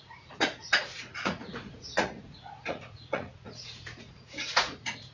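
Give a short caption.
Wooden Wing Chun dummy (mook yan jong) being struck.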